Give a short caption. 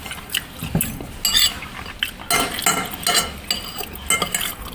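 Metal spoon clinking and scraping against a ceramic soup bowl in many quick, sharp taps, with chewing in between.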